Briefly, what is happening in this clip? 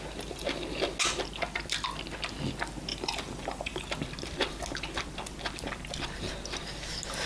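Two people chewing eba (garri fufu) with okra soup and meat, close to the microphone.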